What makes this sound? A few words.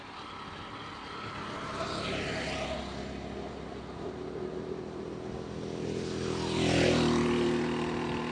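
road traffic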